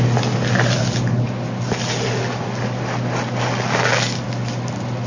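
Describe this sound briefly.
Dry rice and beans being poured and shaken between plastic cups: a rustling, hissing patter of grains in repeated bursts of varying length, over a steady low hum.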